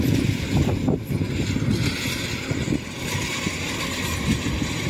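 Kubota DC-93 rice combine harvester running while cutting rice: a steady engine rumble with a rushing hiss that grows stronger about one and a half seconds in.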